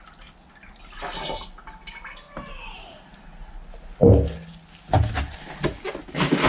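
Dark liquid fertilizer poured from a plastic measuring cup into a half-filled plastic pump sprayer tank, splashing in bursts toward the end. A loud single bump comes just before the pour.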